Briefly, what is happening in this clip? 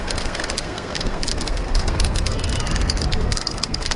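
Rough surf washing against jetty rocks with wind buffeting the microphone as a steady low rumble.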